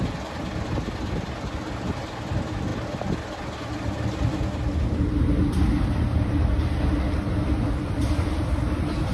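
Narrow-gauge train running: a steady low rumble that grows louder about halfway through.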